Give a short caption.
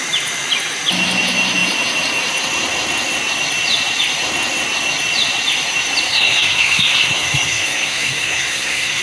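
Forest ambience: a steady high insect drone.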